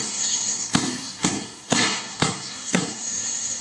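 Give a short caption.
Machete chopping the fibrous husk off a green coconut.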